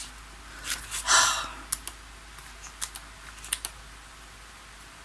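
Pages of a paperback booklet being turned by hand: soft paper rustles and scattered light ticks, the loudest a longer rustle about one and a half seconds in.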